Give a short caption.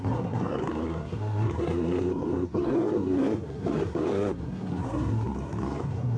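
Rock bouncer buggy engines revving hard under load as the buggies climb a steep dirt hill, the pitch rising and falling over and over.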